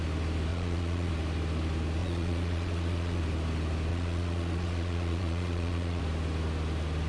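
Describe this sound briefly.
Single-engine light aircraft's piston engine and propeller running steadily in flight, heard inside the cockpit as an even low drone over a hiss of airflow.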